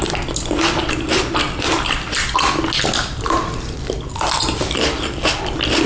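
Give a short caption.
Red grapes being bitten off the bunch and chewed close to the microphone: a dense, irregular run of crisp pops and wet mouth sounds.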